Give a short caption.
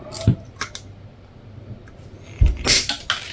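Scattered sharp clicks and knocks of small hard objects being handled.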